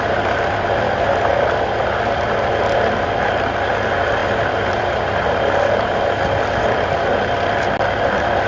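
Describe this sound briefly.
Belt-driven homemade wood lathe running steadily, its pillow-block bearings and pulleys spinning a wooden bowl with a steady mechanical hum.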